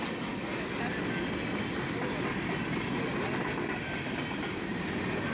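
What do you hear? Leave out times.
A BNSF coal train's string of aluminum coal gondolas rolling past at close range: a loud, steady rolling noise of steel wheels on the rails.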